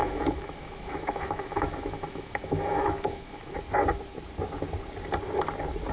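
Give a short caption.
Water lapping and knocking against a fishing kayak's plastic hull.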